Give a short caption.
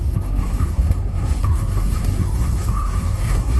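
Shop towel rubbing and wiping around the inside of a semi-truck wheel hub's bearing bore, with a few light metallic clicks over a low background rumble.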